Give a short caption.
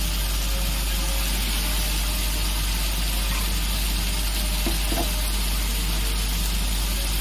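Onion and spice masala sizzling steadily in oil in a nonstick pan as it is stirred with a spatula, over a steady low hum.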